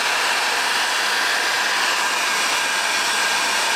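Electric heat gun blowing hot air steadily as it shrinks heat-shrink tubing over a wire joint.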